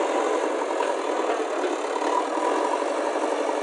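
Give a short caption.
JCB 3DX backhoe loader's diesel engine running steadily.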